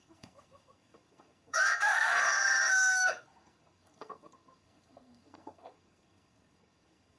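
A rooster crows once, loud, starting about one and a half seconds in and lasting about a second and a half. A few faint short calls and scuffs follow.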